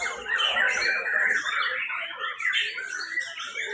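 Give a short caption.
Many caged white-rumped shamas (murai batu) singing at once: a dense, continuous chorus of quick, varied whistled phrases and chatter overlapping one another.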